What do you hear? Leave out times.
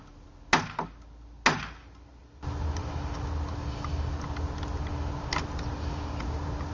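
Claw hammer striking a latch mortise marker set against the edge of a wooden gate.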